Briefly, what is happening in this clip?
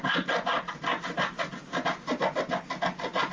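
Wooden stylus scratching the black coating off a scratch-art card in quick, repeated short strokes, pausing briefly now and then.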